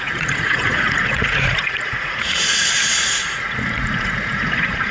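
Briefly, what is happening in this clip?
Scuba diver breathing underwater through a regulator.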